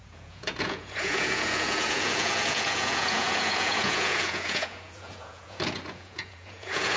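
Cordless drill with a step drill bit (unibit) cutting through thin aluminum sheet, enlarging a corner hole to 5/8 inch. It runs steadily for about three and a half seconds, stops with a few clicks, then starts a second run near the end.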